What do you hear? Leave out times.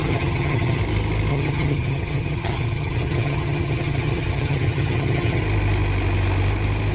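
Vermeer M475 trencher's engine running steadily at constant speed.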